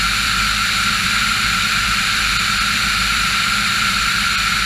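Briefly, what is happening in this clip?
Diamond DA40 NG's Austro AE300 turbodiesel engine and propeller running at a steady cruise power: a constant, unchanging drone.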